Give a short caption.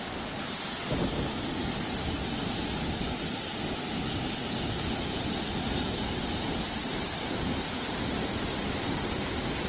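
Large Alpine waterfall roaring close by.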